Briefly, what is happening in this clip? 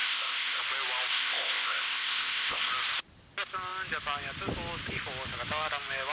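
Air traffic control radio chatter on an airband receiver.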